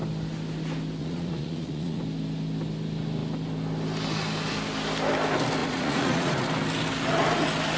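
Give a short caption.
Touchless automatic car wash (PDQ LaserWash 4000) heard from inside the car's cabin.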